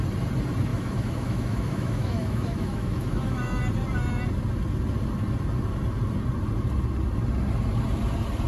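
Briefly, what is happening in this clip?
A car's V6 engine pulls hard under full throttle, heard from inside the cabin over heavy road and tyre rumble. It climbs in pitch and loudness.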